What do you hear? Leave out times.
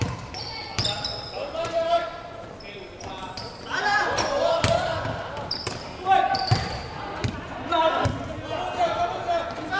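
Indoor basketball game in a large echoing hall: a basketball bouncing on the hardwood court, with players shouting to each other.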